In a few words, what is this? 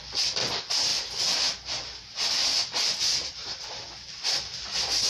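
shoes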